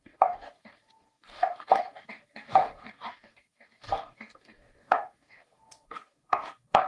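Kitchen knife chopping Swiss chard on a wooden cutting board: a series of short knocks at uneven intervals, some of them bunched in twos.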